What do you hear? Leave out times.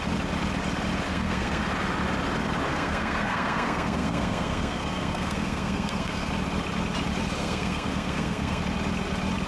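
Yamaha FZ400 four-cylinder engine with a Leo Vince L SBK aftermarket muffler idling steadily.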